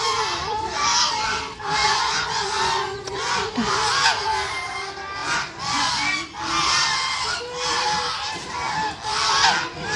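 A flock of white domestic geese honking and calling, many short calls overlapping one another without a break.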